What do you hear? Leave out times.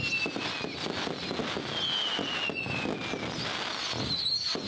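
Fireworks display finale: a dense, unbroken barrage of bangs and crackling.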